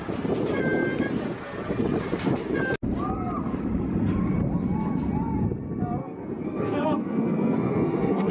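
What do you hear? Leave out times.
Steel hyper coaster train (Mako) running along its track: a steady rushing rumble.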